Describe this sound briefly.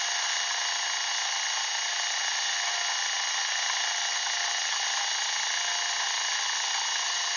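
Harrison M400 lathe boring out a thick flame-cut steel plate with a boring bar: the spindle turning and the tool cutting steadily, with a steady high-pitched whine over the machine noise.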